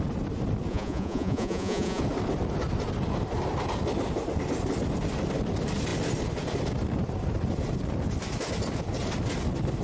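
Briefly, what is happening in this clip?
Passenger train running at speed, heard from an open coach door: a steady low rumble of wheels on the rails.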